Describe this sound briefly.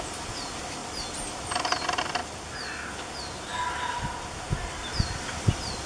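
Mallard ducklings peeping.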